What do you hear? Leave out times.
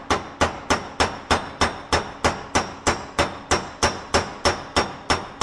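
Hand hammer peening a fresh air-hardening tool steel weld deposit on D2 tool steel.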